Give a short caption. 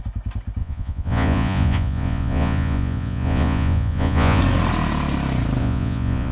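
Sport quad (ATV) engine idling with an even beat.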